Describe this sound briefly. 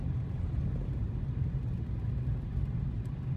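A steady low rumble inside a small front-wheel-drive car driving slowly on a snow-covered road. Engine and tyre noise are heard together.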